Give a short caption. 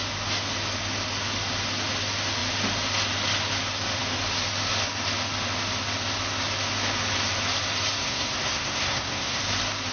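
Minced chicken sizzling as it stir-fries in sesame oil in a frying pan.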